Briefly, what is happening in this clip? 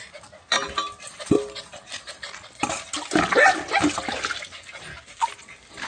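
A dog giving several short barks and whines, excited as its food is brought to the bowl.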